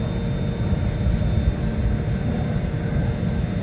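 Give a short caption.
Freight train of grain hopper wagons rolling past with a steady rumble, a few faint clicks over it.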